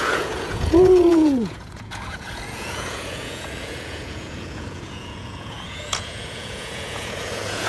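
Ingqu SL-119A 1/12-scale RC monster truck running across concrete, its small 390 brushed electric motor and drivetrain giving a steady noise that grows louder near the end as the truck comes closer. A man whoops "woo!" about a second in.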